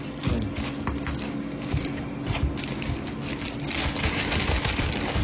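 Plastic zip-top bag and plastic-wrapped sausage tray being handled: scattered light knocks and taps, then a denser stretch of plastic crinkling about three and a half seconds in.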